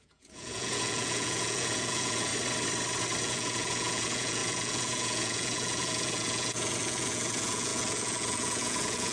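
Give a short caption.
Wood lathe motor running while a bowl gouge cuts into a spinning ambrosia maple bowl blank, a steady hum under a continuous scraping, shaving sound.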